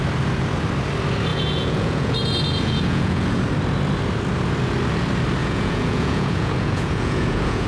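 Busy city street traffic, mostly motorbikes and scooters: a steady mix of small engines running and tyres on the road, with two short high beeps about one and a half and two and a half seconds in.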